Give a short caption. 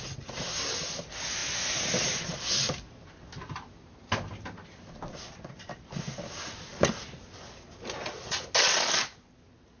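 Irregular rustling, scraping and knocking of a cardboard shipping box being handled and closed.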